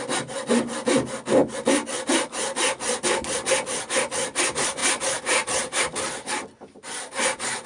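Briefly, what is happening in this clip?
Backsaw cutting a quarter-inch-deep shoulder into a birch post for a lap joint, in quick, even strokes.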